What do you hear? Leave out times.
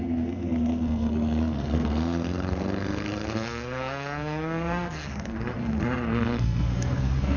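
Historic racing cars accelerating hard away one after another, each engine revving up through the gears with clear drops in pitch at each gear change.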